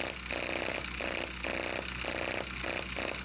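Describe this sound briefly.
Miniature air-cooled hit-and-miss engine (3/8 in bore, 1/2 in stroke, spark ignition, gasoline and two-stroke oil fuel) running fast: a rapid, uneven string of firing pops with frequent short gaps, as its hit-and-miss mechanism lets it coast between firings to hold its speed.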